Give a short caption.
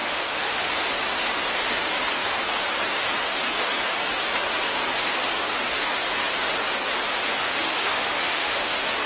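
Steady rain falling.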